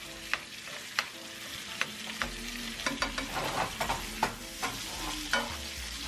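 Two steaks sizzling in hot fat in a nonstick frying pan while a spoon bastes them, the spoon scraping and clicking against the pan at irregular moments over the steady sizzle.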